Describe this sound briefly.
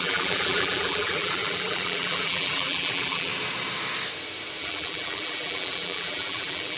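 Belt grinder with a coarse 24-grit belt grinding the bevel of a steel knife blade held in a jig.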